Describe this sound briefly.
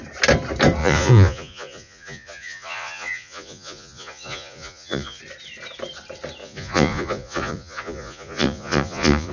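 Metal clicks and clinks of a bearing press tool being fitted by hand to a wheel hub carrier: the nut turned onto the threaded rod and the adapter cups seated against the wheel bearing. The clicks come in two clusters.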